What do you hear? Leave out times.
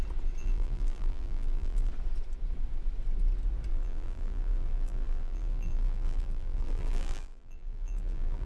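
Steady low rumble of a camper van's engine and tyres on a wet road, heard from inside the cab.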